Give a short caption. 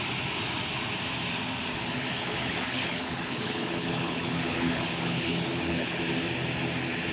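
ATR 72-600 turboprop airliner's two Pratt & Whitney PW127M engines and propellers running at taxi power as the aircraft taxis.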